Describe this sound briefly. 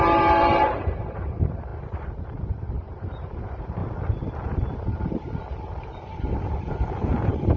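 Tilt Train sounding its horn on approach.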